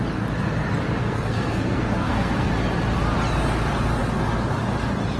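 Steady low rumble of outdoor background noise, like distant engine or traffic noise, with a few faint, short, falling high chirps.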